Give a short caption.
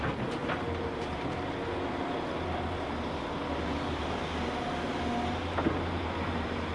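Diesel engines of a Liebherr R950 SME crawler excavator and a Volvo articulated dump truck running steadily with a low drone.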